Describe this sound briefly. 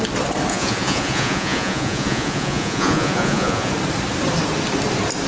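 Stew boiling hard in a Korean earthenware pot (ttukbaegi), a steady bubbling hiss, with a few clicks from metal tongs and kitchen scissors cutting greens in the pot.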